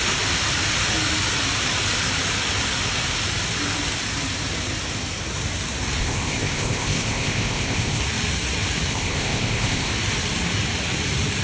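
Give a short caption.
Steady rushing running noise of N-gauge model shinkansen trains on a layout's track, with no clear tones.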